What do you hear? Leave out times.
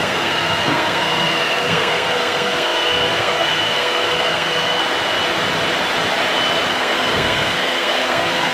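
Electric hand mixer running, its twin beaters whisking raw egg whites in a glass bowl: a steady whirr with a thin high whine.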